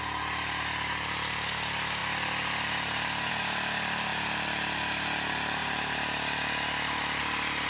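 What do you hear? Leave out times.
Mitsubishi-engined rotary garden tiller running steadily while tilling soil.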